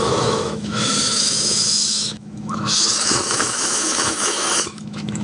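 A person loudly slurping hot cup ramen noodles off chopsticks in long, hissing draws, three in a row with brief pauses between.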